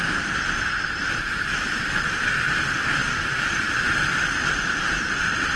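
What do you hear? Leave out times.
Car driving on a snow-covered road, heard from a camera mounted outside on the bonnet.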